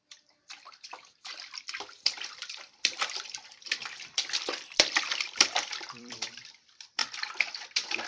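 A baby slapping the water in a plastic washtub with both hands: a run of irregular splashes, with two sharper slaps about five seconds in and a short lull near the end.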